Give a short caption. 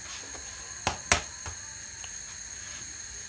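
Kitchen handling noises: scattered light clicks and knocks.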